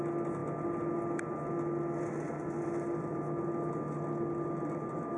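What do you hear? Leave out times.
Steady cabin noise inside an Airbus A320 taxiing on the ground: the engines run at taxi power with a constant hum and a few steady whining tones.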